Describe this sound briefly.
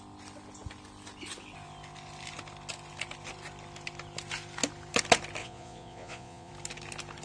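Plastic bag rustling and scattered clicks of handling.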